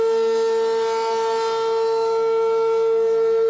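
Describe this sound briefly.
ACA P-15 rotating electromechanical outdoor warning siren sounding a steady, unwavering tone for a tornado drill. The loudness swells and fades slowly as the turning horn sweeps toward and away from the listener.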